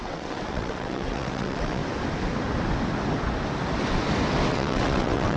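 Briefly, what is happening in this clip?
Ocean surf on a choppy sea.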